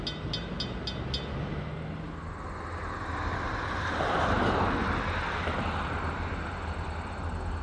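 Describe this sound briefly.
Freight cars of a train rolling past, wheels clacking and rumbling on the rails.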